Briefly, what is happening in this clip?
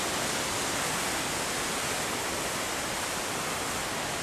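Heavy ocean surf breaking over rocks and churning white water: a steady, unbroken wash of noise.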